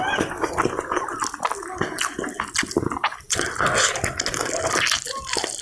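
A person eating duck biryani by hand: biting into a piece of duck and chewing with many short wet mouth clicks and smacks, close to a clip-on microphone.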